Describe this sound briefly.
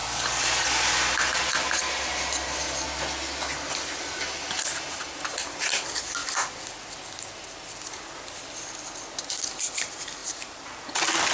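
Hard plastic Play-Doh tools being handled.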